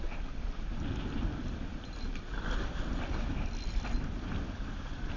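Wind buffeting the microphone on a boat at sea, an uneven gusting rush heaviest in the lows, over the steady background noise of the boat and water.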